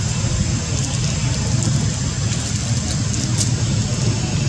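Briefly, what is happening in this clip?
Steady outdoor background rumble with a high hiss.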